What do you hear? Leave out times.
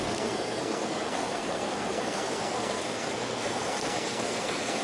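Fast river current rushing and splashing over rocks at the water's edge, a steady wash of water noise.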